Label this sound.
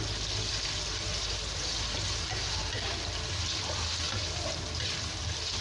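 frying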